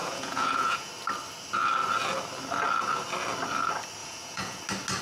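A utensil stirring seasoned food in cookware, a series of short scraping strokes, followed near the end by a few sharp clicks and knocks.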